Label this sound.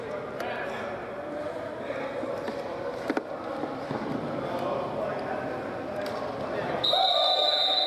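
whistle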